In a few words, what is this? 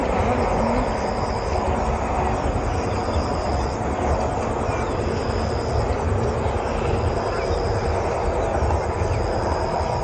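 insect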